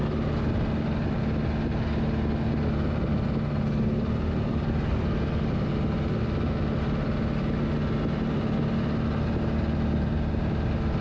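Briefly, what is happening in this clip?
Heavy-equipment diesel engine running at a steady, unchanging speed.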